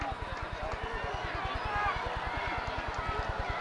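Indistinct chatter from a football stadium crowd, with many distant voices over a steady, fast, low buzz.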